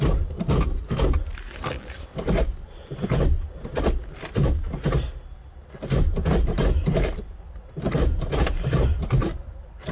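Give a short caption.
Acura Integra's manual gear lever being worked back and forth through the gears by its new heavy shift knob.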